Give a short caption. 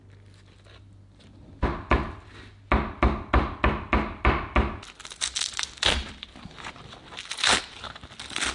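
Dried sinew being worked by hand into fibres.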